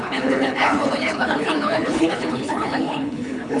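Several women's voices chattering at once, indistinct and overlapping.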